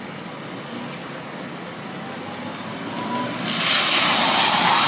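Dongben mini pickup truck cornering hard close by: its tyres scrub on the asphalt, rising about three and a half seconds in to a loud hiss that stops sharply at the end.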